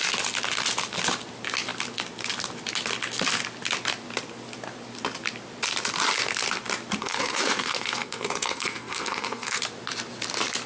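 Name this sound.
foil wrapper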